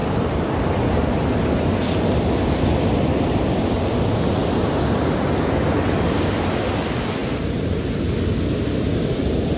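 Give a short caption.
Ocean surf: waves breaking and washing up a beach, a continuous rush that slowly swells and eases as each set rolls in.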